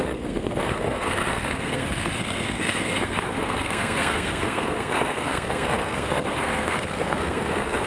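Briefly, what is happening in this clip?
Motorcycle engine running at low speed with steady, even engine tones as the bike moves slowly inside a rail shuttle carriage.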